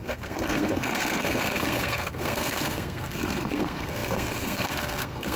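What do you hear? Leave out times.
Plastic toy plow truck pushed through thin snow on pavement, its plow blade scraping and snow crunching in irregular bursts.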